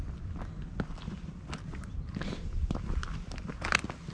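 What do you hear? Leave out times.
Footsteps of a person walking along an asphalt road at a steady pace, each step a short scuff or click.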